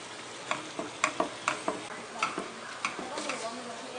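Pork ribs sizzling in hot oil in a metal pot on high heat. From about a second in, a spatula stirring them scrapes and knocks against the pot in irregular clicks, two or three a second.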